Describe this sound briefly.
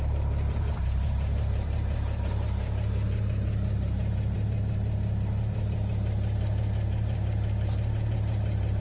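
1951 GMC 100 pickup's inline six-cylinder engine idling steadily.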